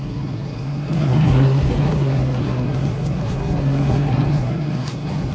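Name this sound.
motorcycle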